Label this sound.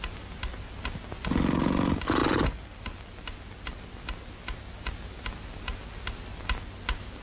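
clock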